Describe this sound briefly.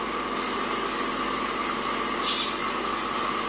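Bench grinder grinding a leaf-spring steel knife blank: a harsh rasping grind in long stretches, breaking off briefly each time the blade is lifted from the wheel, over the steady whine of the grinder motor.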